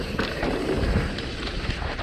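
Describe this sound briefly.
Mountain bike descending a rough, rocky trail: tyres grinding over dirt and stones, with a steady rattle from the bike and frequent sharp knocks from hits.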